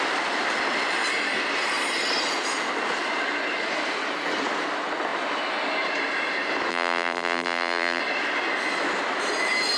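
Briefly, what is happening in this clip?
Freight train cars rolling past at steady speed: a loud, continuous rumble of steel wheels on rail, with high wheel squeals flaring up several times.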